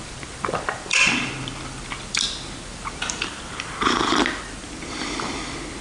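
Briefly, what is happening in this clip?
A person sipping coffee from a glass cup.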